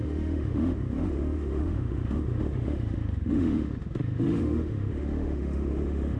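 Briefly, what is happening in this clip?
2019 KTM 450 single-cylinder four-stroke dirt bike engine running on and off the throttle while riding rocky single track, with rocks and gravel clattering under the tyres.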